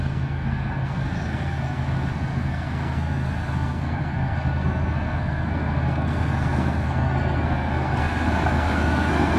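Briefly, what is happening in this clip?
Caterpillar 140H motor grader's diesel engine running steadily under load as it grades gravel.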